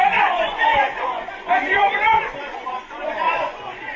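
Indistinct chatter of a few spectators' voices close by, with no clear words.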